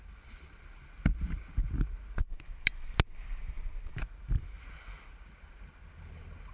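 Steady low rumble of a sportfishing boat under way on open water. Through the middle comes a cluster of about half a dozen sharp knocks and low thumps.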